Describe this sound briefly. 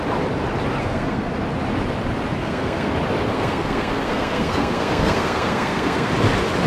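Sea surf washing and breaking against the boulders of a rock jetty, a steady rushing wash, with wind on the microphone.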